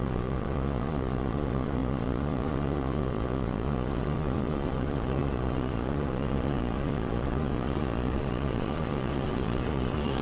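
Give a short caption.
Robinson R44 Raven I helicopter heard from inside the cockpit: its main rotor and Lycoming six-cylinder piston engine running as a steady loud drone, with a thin steady whine riding on top.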